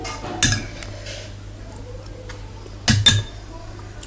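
A metal spoon clinking against dishes: one sharp clink just under a second in, then two quick clinks about three seconds in.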